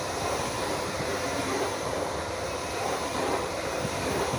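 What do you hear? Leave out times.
Deutsche Bahn ICE high-speed electric train passing close by.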